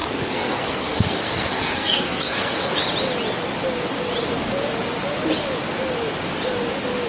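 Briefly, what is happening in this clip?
Birds calling at dawn.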